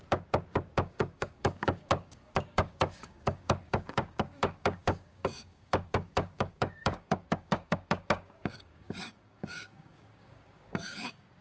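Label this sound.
knife chopping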